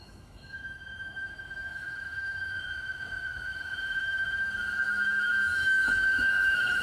Zeelaan/Dorpsplein, Lombardsijde, Belgien - Trams
"Kusttram" trams screeching in a curve. Zoom H4n.
Middelkerke, Belgium